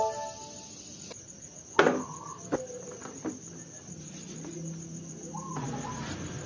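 Insects chirring steadily in the background. A bell-like chime fades out in the first second, and a sharp knock sounds about two seconds in, followed by light handling noises.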